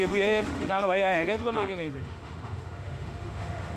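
Tractor diesel engine idling steadily, a low even running sound under talk for the first two seconds and heard on its own after that.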